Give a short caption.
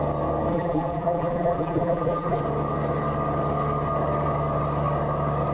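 Diesel engine of a remote-controlled padfoot (sheepsfoot) trench roller running steadily as the machine drives over loose dirt to compact it.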